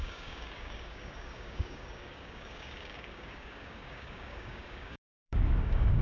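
Steady outdoor railway-station background noise with a low rumble. After a cut about five seconds in, it gives way to much louder, choppy low rumbling from wind buffeting the microphone.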